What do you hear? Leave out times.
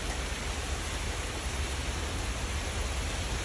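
Steady rain falling.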